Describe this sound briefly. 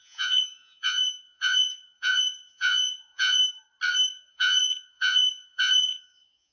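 Bare-throated bellbird (araponga) calling.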